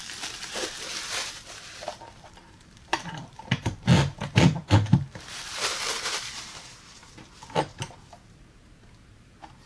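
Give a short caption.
Clear plastic wrap crinkling as it is peeled and torn off the glass top of a bathroom scale, mixed with sharp clicks and taps as the scale is handled.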